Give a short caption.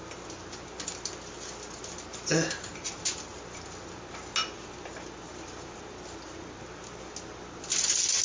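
A silicone spatula scraping and knocking against a mixing bowl as sticky, risen bread dough is worked out of it onto a foil-lined baking sheet: scattered short clicks and light knocks.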